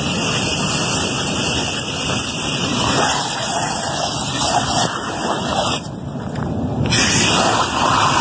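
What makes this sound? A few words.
water spray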